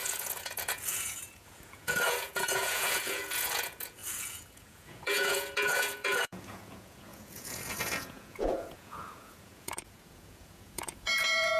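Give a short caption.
Metal spatula scraping and stirring sunflower seeds in a large metal cooking pot: repeated scrapes and rattling strokes with short pauses.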